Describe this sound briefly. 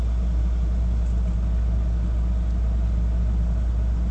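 Steady low mechanical hum, like a motor or fan running, unchanging throughout.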